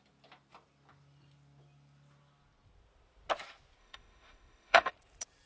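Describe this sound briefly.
A few light clicks of pliers and wire ends being handled.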